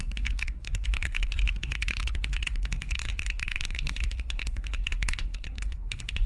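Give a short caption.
Continuous typing on a Bolsalice Alice-layout custom mechanical keyboard with lubed Corsa tactile switches, a full aluminium plate and NicePBT Vasilisa PBT keycaps: a dense run of keystroke clacks.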